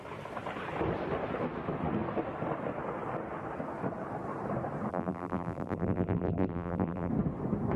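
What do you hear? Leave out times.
Thunder rumbling and rolling over steady rain, swelling and easing in waves.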